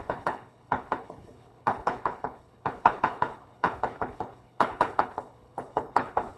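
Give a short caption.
Chinese cleaver mincing fermented black beans on a wooden cutting board.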